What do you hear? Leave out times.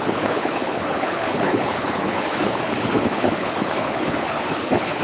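Jet engines of a taxiing twin-engine regional jet at taxi power: a steady rumbling roar with a faint high whine, buffeted by wind on the microphone.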